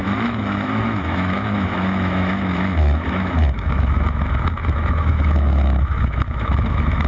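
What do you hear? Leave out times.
Off-road vehicle engine running hard on a dirt track, revving up and down without a break, with wind buffeting the microphone.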